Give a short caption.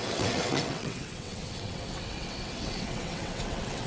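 A city tram running along its rails close beside a moving car, heard over the car's steady road noise.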